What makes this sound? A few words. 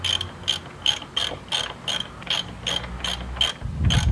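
ratchet wrench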